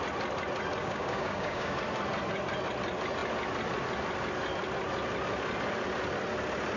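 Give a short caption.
Engines of a line of vintage farm tractors running at low, steady speed as they drive past one after another, among them a green John Deere and a red Massey Ferguson.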